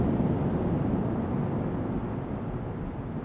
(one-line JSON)
{"title": "南田村, Daren Township - Wind and waves", "date": "2018-03-23 12:06:00", "description": "Sound of the waves, Rolling stones, Wind and waves\nZoom H2n MS +XY", "latitude": "22.25", "longitude": "120.90", "timezone": "Asia/Taipei"}